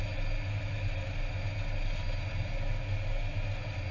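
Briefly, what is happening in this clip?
Air Tractor 402B's Pratt & Whitney PT6A turboprop running steadily on the ground, heard from inside the cockpit: a constant engine drone with a steady turbine whine.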